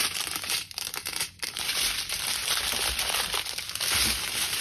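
Strips of small plastic zip bags of resin diamond-painting drills crinkling and rustling as they are handled and laid out, with louder crinkles about halfway through and near the end.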